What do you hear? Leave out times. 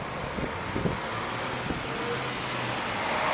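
Busy city street traffic.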